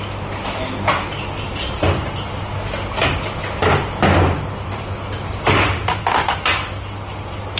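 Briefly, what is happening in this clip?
Hand tools and parts of a Hinota CG 435 brush-cutter engine clanking and knocking as the engine is taken apart on a workbench. The knocks come irregularly.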